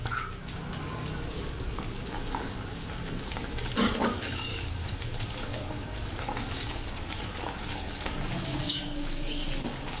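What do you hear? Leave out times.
Wooden spatula stirring thick potato kurma in a nonstick pan.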